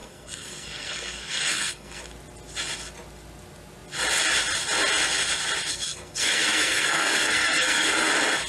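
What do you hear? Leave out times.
Breath blown through a jeweler's mouth blowpipe into a lamp flame to heat a ring for soldering: several short, fainter blows with pauses for breath.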